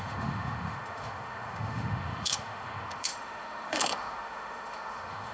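Small metal tool parts clicking as they are handled, three sharp clicks in the middle stretch, the last one loudest, over a low rumbling background.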